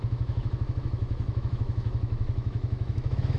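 Suzuki GSX-S 150's single-cylinder engine running steadily, a rapid low pulsing, as the motorcycle is ridden over a rough, stony dirt track.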